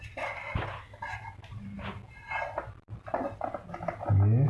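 Irregular clicking and rattling of the LED downlight's parts as its finned heatsink is handled and fitted back onto the reflector housing. Near the end comes a brief low, voice-like hum.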